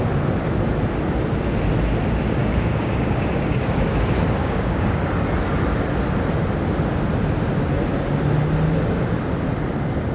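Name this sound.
traffic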